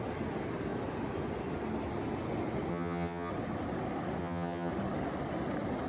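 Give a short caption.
Swollen, muddy stream rushing steadily over rocks, a constant noise of fast-flowing water.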